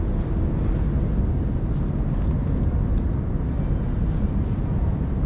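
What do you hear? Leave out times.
Steady low rumble of a busy railway station interior, with a faint held hum through much of it and scattered light ticks.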